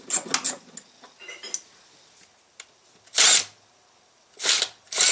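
A cordless power tool makes three short whirring runs in the second half, backing out a 10 mm fastener at the firewall. Before that come several sharp metallic clicks as the tool and socket are fitted onto it.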